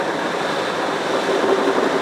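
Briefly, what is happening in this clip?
Automatic car wash heard from inside the car.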